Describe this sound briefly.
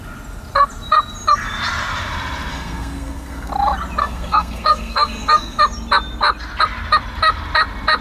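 Wild turkeys calling.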